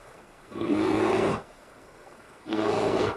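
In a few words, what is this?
bear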